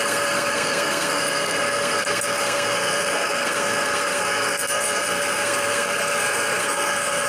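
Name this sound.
milling machine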